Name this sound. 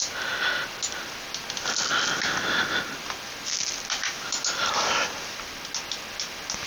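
computer mouse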